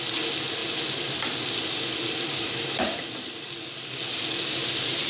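Sliced mushrooms with onion, tomato and garlic sizzling steadily in a frying pan, with a few light clicks and one louder knock about three seconds in. The sizzle drops off briefly about three and a half seconds in, then comes back.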